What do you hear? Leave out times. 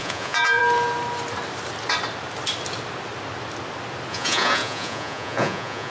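Metal pipes clanking as they are carried.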